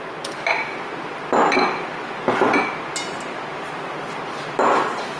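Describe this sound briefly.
Stainless steel mixing bowl clinking and ringing as things knock against it.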